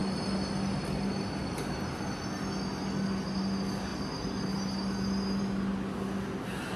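Hong Kong Light Rail train running at the stop: a steady low hum over a broad rumble, with a high-pitched whine that stops about five and a half seconds in.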